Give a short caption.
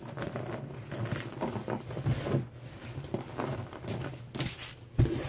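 Hands crumbling and squeezing a pressed slab of baking soda and scouring-powder cleanser and rubbing the loose powder between the fingers. The result is an irregular run of soft, crisp crunches and crumbles, with a few louder crunches now and then.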